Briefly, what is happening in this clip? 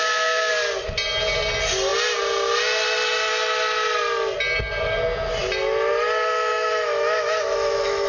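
Steam locomotive arriving.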